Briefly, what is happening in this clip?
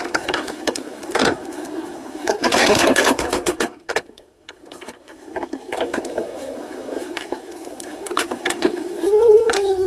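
Hand tools knocking and clinking against brass expansion-valve fittings as they are taken apart to get the springs and pins out. The knocks come in short clusters of sharp metal strikes.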